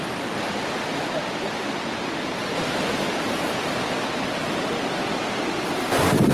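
Steady, even rush of a distant mountain river. About six seconds in it cuts suddenly to much louder gusts of wind buffeting the microphone.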